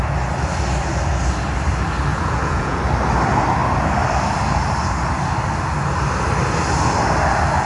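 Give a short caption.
Ryanair Boeing 737-800's twin CFM56-7B turbofan engines running at low taxi power as the jet taxis past.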